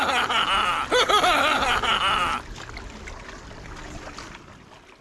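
A man laughing in a run of short rising-and-falling chuckles over a steady hiss, both stopping about two and a half seconds in, after which only a faint, even background noise is left.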